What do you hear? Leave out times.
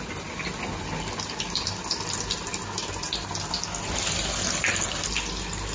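Besan-battered egg bondas frying in hot oil: a steady crackling sizzle.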